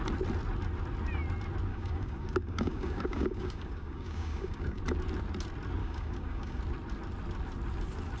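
Wind buffeting the microphone over the rumble of a bicycle rolling along a path, with scattered small clicks and rattles.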